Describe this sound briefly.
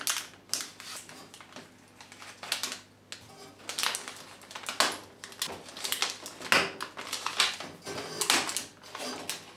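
Plastic clips on a washing machine's control-panel fascia being pressed and prised to free the circuit board, giving a string of irregular small clicks and rattles of plastic.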